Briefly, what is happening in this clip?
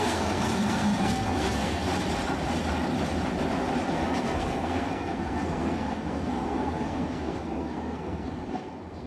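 Tosaden streetcar rolling past on street-running track and away.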